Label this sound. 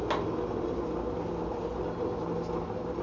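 hum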